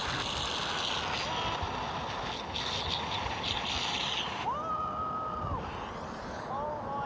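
Wind rushing over a helmet-mounted action camera's microphone as a mountain bike runs at full speed down a steep descent, a steady rush of air and tyre noise. A single held vocal call rises out of it a little past halfway.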